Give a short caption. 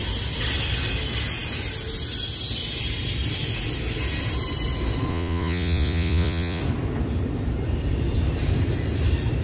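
Double-stack container well cars of a long freight train rolling past: a steady low rumble of steel wheels on rail.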